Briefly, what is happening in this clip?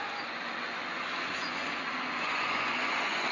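A police siren yelping.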